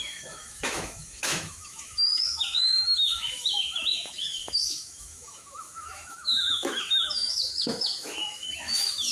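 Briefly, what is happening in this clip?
Wild birds singing.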